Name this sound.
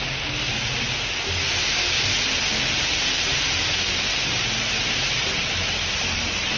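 sizzling bacon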